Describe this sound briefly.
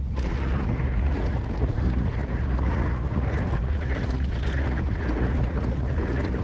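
Wind rushing over the microphone of a mountain bike speeding down a dirt trail, with tyre noise and many small knocks and rattles from the bike over bumps.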